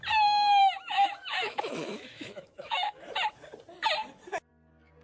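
A man laughing hard: one long high-pitched squealing laugh, then a run of short wheezing bursts of laughter. The laughter cuts off suddenly a little past four and a half seconds in.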